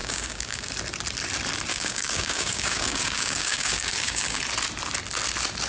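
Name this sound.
plastic packaging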